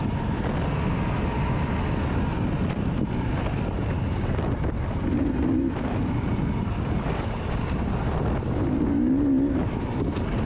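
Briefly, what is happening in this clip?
Racing motorcycle engines revving as they run, over a steady loud rumble.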